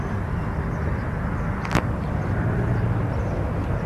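Steady low outdoor background noise, with a single sharp click about two seconds in.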